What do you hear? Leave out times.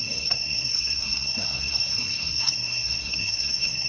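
A steady, high-pitched insect trill held at one pitch throughout, over a low rumble, with a few faint clicks.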